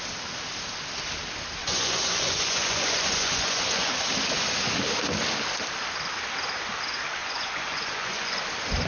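Loaded kayak dragged by hand over grass and brush, a steady rustling scrape that fades as it moves away, with a few low thumps.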